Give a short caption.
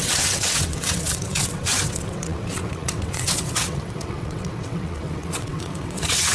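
Clear plastic bag crinkling and rustling in irregular bursts as a ferret scrambles over and through it, over a steady low hum.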